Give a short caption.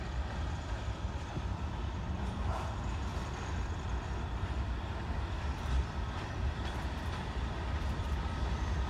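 Approaching CSX freight train's diesel locomotive, a low steady rumble that grows gradually louder as it nears.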